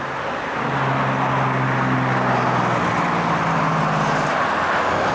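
Steady hum of a motor vehicle engine running nearby, over the broad noise of passing traffic. The hum shifts in pitch about three seconds in.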